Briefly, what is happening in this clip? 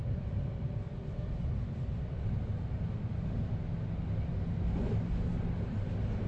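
BART legacy-fleet Rohr B2 rapid-transit car running, its Adtranz 1507C traction motors giving a steady low hum over the rumble of wheels on rail.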